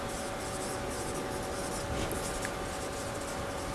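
Marker pen writing on a whiteboard: faint, short scratchy strokes one after another, with a faint steady hum underneath.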